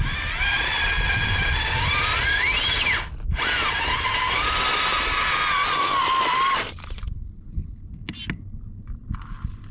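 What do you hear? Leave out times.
RC rock crawler's electric motor and twin-speed transmission whining, the pitch rising and falling with the throttle, while its tyres scrape and crunch over rock.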